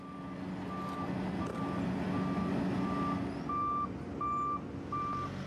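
Reversing alarm beeping about eight times, evenly spaced less than a second apart on one high pitch, the last few louder, over the steady running of a heavy construction machine's engine.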